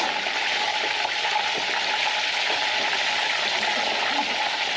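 Fish deep-frying in hot oil: a steady sizzle.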